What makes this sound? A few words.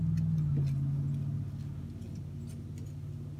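machine hum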